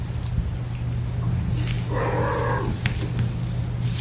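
A young kitten gives one short mew about two seconds in, over a steady low hum and a few faint clicks.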